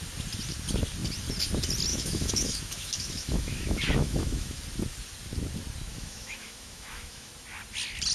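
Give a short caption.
Songbirds, among them European starlings, chirping in short high calls scattered throughout, over low thumps and rustling close to the microphone that come and go in surges.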